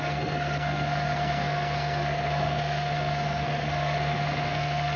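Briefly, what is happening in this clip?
Deutz-Fahr AgroStar 6.81 tractor's six-cylinder diesel running steadily under load as it pulls a Dewulf trailed harvester, the harvester's machinery running with it and a steady high whine throughout.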